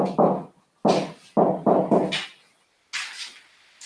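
Marker pen writing on a whiteboard: a quick run of short strokes with a knocking quality against the board, in two clusters over the first couple of seconds. Fainter, hissier scrapes follow near the end.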